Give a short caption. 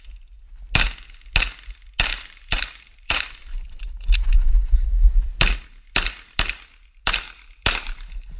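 Semi-automatic pistol firing about sixteen shots, mostly in quick pairs and small groups.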